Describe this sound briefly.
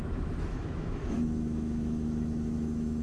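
Truck engine running steadily on the road.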